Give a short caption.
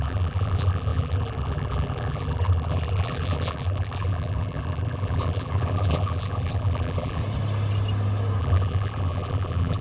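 A heavy diesel engine on earthmoving machinery running steadily at constant pitch.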